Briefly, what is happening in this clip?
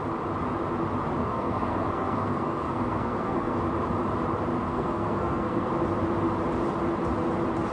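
Montreal Metro Azur (MPM-10) rubber-tyred train heard from inside the car, running between stations with a steady rumble and the whine of its traction motors.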